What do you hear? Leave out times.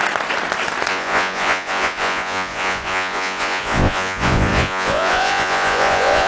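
Studio audience applauding, many hands clapping steadily.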